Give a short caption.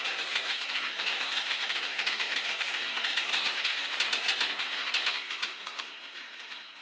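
New York City Subway 7 train of R188 cars passing close on the elevated track, its wheels clattering over the rail joints.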